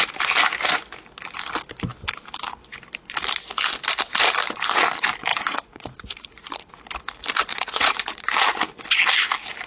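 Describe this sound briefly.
Shiny foil wrappers of Prizm basketball trading-card packs being torn open and crumpled by hand, crinkling and tearing in quick, irregular spurts.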